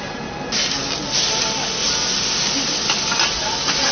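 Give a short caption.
Food frying on a hot steel teppan griddle.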